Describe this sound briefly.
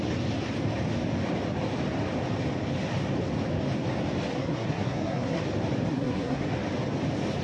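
Train running at speed across a steel truss railway bridge, heard from on board: a steady, loud rumble of wheels on rails with a clickety-clack clatter.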